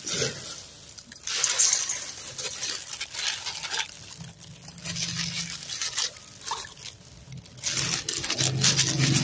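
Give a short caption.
Flattened rice flakes (cốm dẹp) rustling and pattering in a stainless steel bowl as gloved hands toss and mix them with coconut water to soften them. Now and then there is a light clink against the bowl.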